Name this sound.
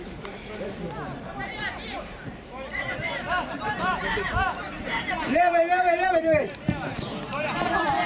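men's voices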